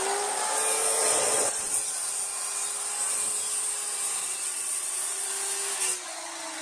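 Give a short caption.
A power tool running during demolition and carpentry work.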